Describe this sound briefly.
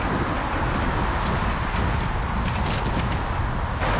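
Wind rushing over the microphone with a small motorbike's engine and road noise while riding.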